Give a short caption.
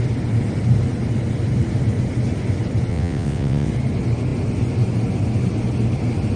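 A steady low rumble under a faint hiss, with no distinct events.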